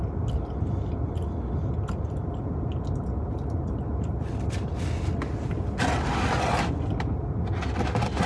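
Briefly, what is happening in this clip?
Food packaging scraped and rustled as it is handled.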